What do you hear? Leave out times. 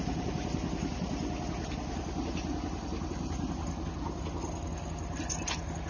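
John Deere 60 tractor's two-cylinder engine running steadily as it pulls a grain binder working through standing grain. The binder's mechanism clatters along with it.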